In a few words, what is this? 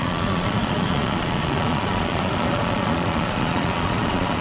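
train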